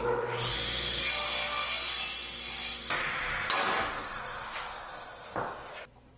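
Table saw cutting a small block of poplar: a steady motor whine with the hiss of the blade through the wood. About three seconds in the sound drops and the blade winds down, with a sharp click and a knock along the way.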